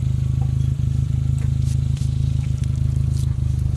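Suzuki Vitara 4x4 engine running steadily at an even speed, a low continuous hum with no revving.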